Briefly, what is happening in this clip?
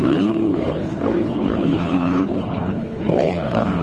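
Motocross bike engines revving hard as riders race around the track, the pitch rising and falling with each throttle change and gear shift, with more than one engine heard at times.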